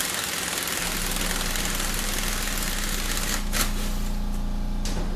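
Pneumatic air ratchet with a 12-point socket running continuously, spinning a Torx feed bolt out of a transmission center support. About half a second in, a steady low motor hum joins it and keeps going.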